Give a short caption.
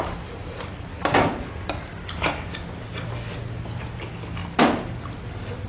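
Wooden chopsticks tapping and scraping against a stainless steel tray while stirring and picking up noodles: a handful of sharp clicks.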